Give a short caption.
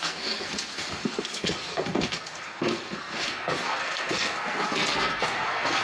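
Footsteps with scattered knocks and scuffs at irregular intervals, as someone walks and handles things.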